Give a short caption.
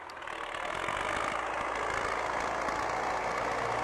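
MTZ-80 tractor's four-cylinder diesel engine working under load, pulling a three-bottom plough through sod.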